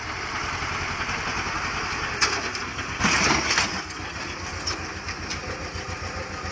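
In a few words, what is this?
tractor engine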